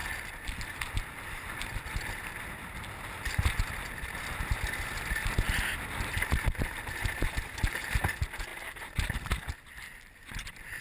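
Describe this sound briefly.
Mountain bike running fast down a rocky dirt singletrack: tyres rolling and crunching over dirt and stones, with the frame and parts rattling and sharp knocks over bumps.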